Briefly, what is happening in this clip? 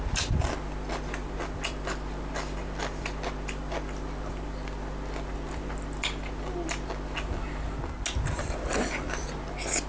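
Close-up biting and chewing of chicken feet: a steady run of small crunches and wet mouth clicks, with a low steady hum underneath.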